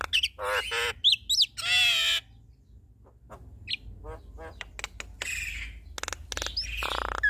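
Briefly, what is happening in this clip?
A male and a female Javan myna (jalak kebo) calling back and forth in a duet: a rapid jumble of harsh squawks, clicks and whistled gliding notes, with brief lulls.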